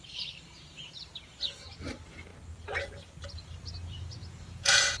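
Birds chirping on and off, quiet and scattered, with one short burst of noise about five seconds in.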